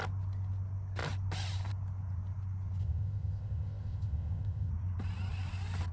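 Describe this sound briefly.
Cordless drill/driver running in short bursts, driving screws on the automatic coop door's wooden mounting.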